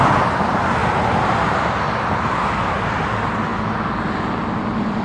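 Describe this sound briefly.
City street traffic: about four cars pass one after another, each swelling and fading, with a low engine hum under the last pass.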